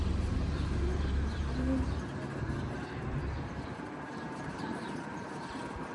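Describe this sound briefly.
Wind and road rumble from an electric motorcycle riding through city traffic.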